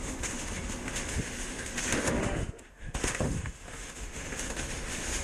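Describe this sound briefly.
Retro downhill mountain bike riding fast down a dirt forest trail: a steady, loud rumble of knobby tyres rolling over leaf-covered ground and bike noise, with the noise dropping out sharply for a moment a few times.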